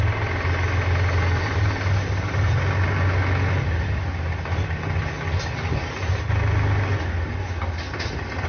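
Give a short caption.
Powertrac 439 tractor's diesel engine running steadily, with a few sharp knocks along the way.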